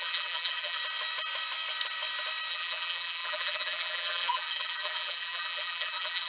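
3D printer running a print: a steady, high whirring and rasping from its moving print head and motors.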